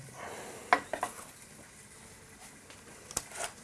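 A metal spoon clinking against a ceramic serving dish and a baking tray as roasted vegetables are lifted across. There is a little cluster of light clicks about a second in and two more near the end.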